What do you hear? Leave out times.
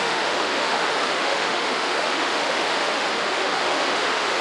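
Steady rushing of falling water, a constant loud wash of noise.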